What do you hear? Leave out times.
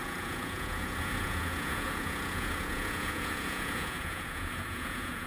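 Go-kart engine running hard at varying throttle, heard from on board with wind noise, its pitch rising and falling.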